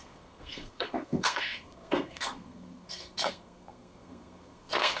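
Sheet of paper handled close to the microphone: a few short rustles and clicks, scattered irregularly, over a faint steady hum.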